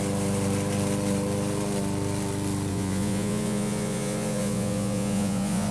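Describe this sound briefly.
A push mower's small gasoline engine running steadily.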